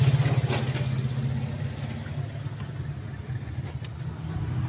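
Mitsubishi Strada's diesel engine idling steadily, heard with the hood open, a few faint clicks over it. The engine has a hole in its turbo hose, which the mechanic suspects is causing its black smoke.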